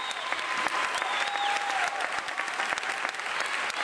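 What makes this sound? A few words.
crowd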